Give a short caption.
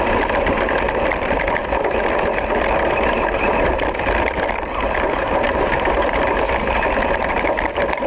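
Axial Deadbolt RC trail truck driving over snow, heard from a camera mounted on the truck: its electric motor and drivetrain gears give a steady whine, with frequent small knocks and rattles from the chassis.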